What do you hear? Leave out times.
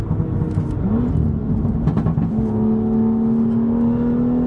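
BMW M2's turbocharged straight-six under hard acceleration.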